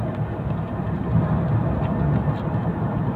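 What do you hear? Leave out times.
Steady, low road and engine noise of a moving vehicle, heard from inside its cabin.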